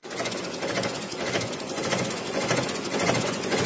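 Red DI tractor's diesel engine running with a steady, rapid clatter.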